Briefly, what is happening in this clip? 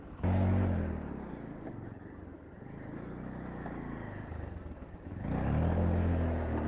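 Motorcycle engine revving hard as the rider spins the rear wheel through tight circles on loose dirt, its pitch rising and falling with the throttle.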